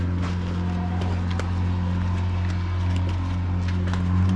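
Flip-flop footsteps clicking and slapping irregularly on rock steps while climbing down, over a steady low drone from an unseen engine or machine.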